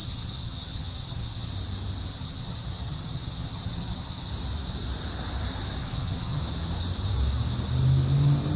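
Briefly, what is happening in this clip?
Dense chorus of Brood X periodical cicadas: a loud, steady, high-pitched drone that does not let up. Road traffic rumbles underneath, swelling as vehicles pass.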